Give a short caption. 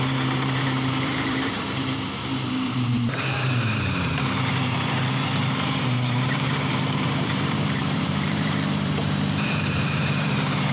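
Heavy diesel engine of earthmoving machinery running steadily.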